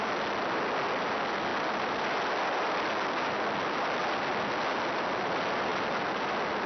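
Steady, even static hiss with a faint low hum underneath, unchanging in level and pitch.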